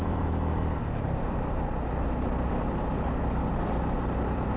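Motorcycle engine running steadily while riding, a low hum under a steady rush of air noise; the engine note drops about half a second in.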